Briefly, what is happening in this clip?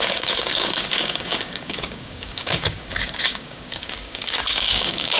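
Plastic-foil baseball card pack wrappers being torn open and crinkled by hand, one pack after another.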